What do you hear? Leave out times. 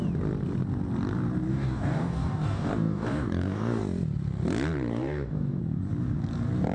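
Motocross dirt bike engines revving up and down as the bikes run the track, with several engines overlapping and the pitch repeatedly rising and falling.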